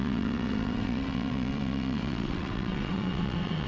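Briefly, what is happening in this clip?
ATV engine running under load on a trail ride.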